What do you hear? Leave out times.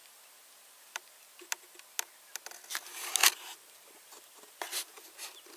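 Rubbing, scratching and clicking from the camera being handled and brushing against things.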